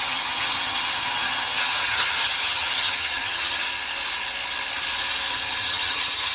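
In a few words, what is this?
circular saw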